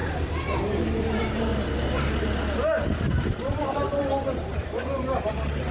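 Voices of people talking in a street crowd, overlapping, over a steady low rumble, with one louder burst about two and a half seconds in.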